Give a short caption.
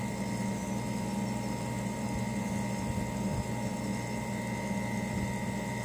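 Steady background hum with a faint high-pitched whine over it.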